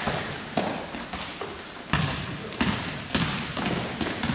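A basketball bouncing on a gym floor: a few irregular dribbles, with short high-pitched sneaker squeaks on the court in between.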